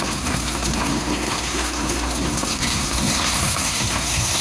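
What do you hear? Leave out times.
Fried rice sizzling in a wok as it is stir-fried with beef, shrimp, egg and vegetables, with frequent clicks and scrapes of the stirring against the pan.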